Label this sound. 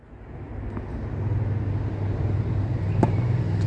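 vehicle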